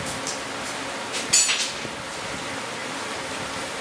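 Steady background hiss of room noise, with a few brief handling sounds, the clearest about one and a half seconds in.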